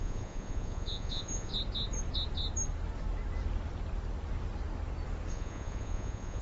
birds and waves
the city, the country & me: march 6, 2013